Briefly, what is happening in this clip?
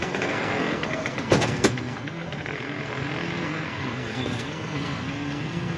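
Steady street traffic noise with indistinct voices, broken by a few sharp knocks.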